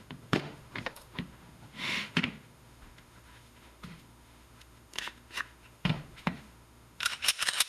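Plastic Glock pistol case being handled: sharp snaps of its latches, a short rub as the lid opens, and scattered clacks as the pistol is lifted from the foam. Near the end, a quick run of clicks and clacks as the Glock 43X is worked by hand to check that it is clear.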